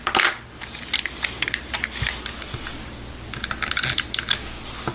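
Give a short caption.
Journal paper and sticker sheets being handled close to the microphone: crinkling and rustling in three short spells with a few sharp clicks.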